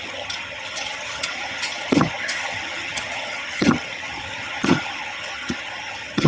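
Long knife chopping through a grouper's head and bones onto a wooden board: four sharp chops, each a quick double strike, about a second or two apart, over a steady background hiss.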